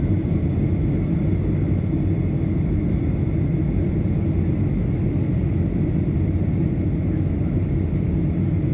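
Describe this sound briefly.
Steady cabin noise of a Boeing 737-800 in flight, heard from a window seat: a constant low rumble of the CFM56 engines and airflow over the fuselage, with a faint steady high whine above it.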